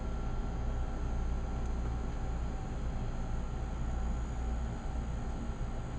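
Commercial planetary mixer running steadily, its dough hook kneading stollen dough; a constant low motor hum.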